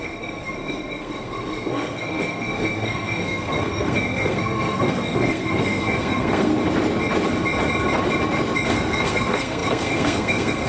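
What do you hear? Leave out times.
EMD MRS-1 diesel locomotive approaching, growing louder.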